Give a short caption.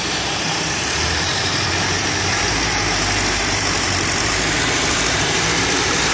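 Front-loader tractor's engine running steadily.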